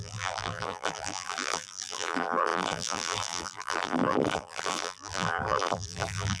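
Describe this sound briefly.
Sea water splashing and trickling along the side of a wooden fishing boat under way, with irregular low rumbles and small knocks as a baited longline is paid out over the gunwale.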